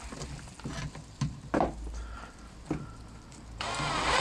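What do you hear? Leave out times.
Handling noise as a Makita P-90451 grease gun attachment is fitted to a Bosch cordless drill: a scattered series of hard knocks and clicks of metal and plastic parts.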